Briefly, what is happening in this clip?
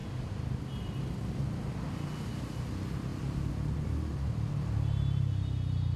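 Road traffic driving through a flooded underpass: a steady rumble of engines and tyres on the wet road.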